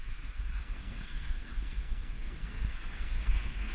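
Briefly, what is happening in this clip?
Wind buffeting the microphone in a steady low rumble as the skier runs downhill, with the skis scraping over the snow underneath.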